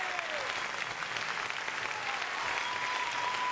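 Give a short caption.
Concert audience applauding steadily.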